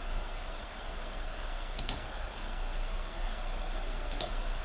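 Computer mouse clicking: three quick press-and-release clicks, one about every two seconds, over a faint low hum.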